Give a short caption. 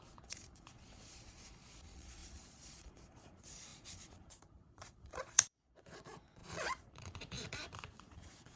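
Close-miked paper handling: photo prints and paper stickers laid onto a journal page and smoothed down with the fingertips.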